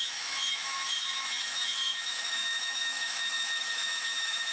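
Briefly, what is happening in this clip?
Milwaukee HD18 BS 18-volt cordless bandsaw cutting through 1½-inch schedule 80 steel pipe: a steady motor and blade whine with the rasp of the blade in the thick-walled steel.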